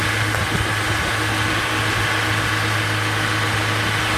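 A steady low mechanical hum with an unchanging pitch, like a motor running, with a few light knocks about a second in.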